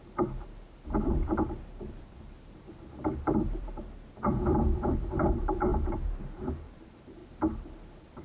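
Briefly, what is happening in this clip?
Gear being handled aboard a sit-on-top kayak.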